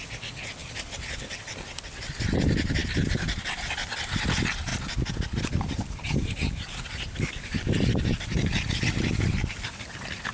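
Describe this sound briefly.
French bulldog puppies playing and wrestling over toys, with close, heavy dog breathing.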